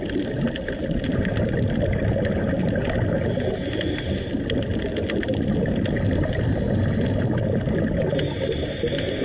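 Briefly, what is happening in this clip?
Muffled underwater noise through a dive camera's housing.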